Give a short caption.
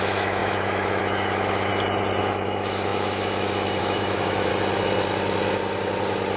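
Rába 245 articulated tractor's six-cylinder diesel engine running steadily under load while pulling a cultivator through the soil.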